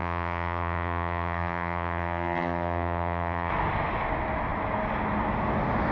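Steady rush of motor-vehicle noise, engine and road noise running evenly with no distinct impacts.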